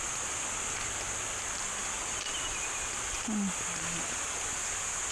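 Steady high-pitched insect drone over the even rush of a river, with a few faint ticks. A short, low voice-like sound comes about three and a half seconds in.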